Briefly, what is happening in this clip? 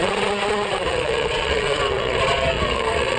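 Yamaha YZ125 two-stroke single-cylinder dirt bike engine revving up and easing off over and over as the bike is ridden, heard close from the handlebars. The pitch rises and falls constantly.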